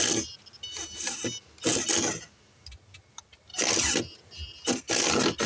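Turbo Racing micro RC car driving in short spurts on a wooden tabletop: a string of brief scrapes of its tyres on the wood, some carrying a high whine from its small electric motor and gears, the loudest near the end.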